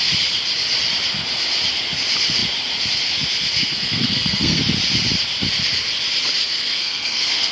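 A summer-night insect chorus: a steady, high, hissing drone of calling insects. About halfway through, a low rumble swells for a second or so.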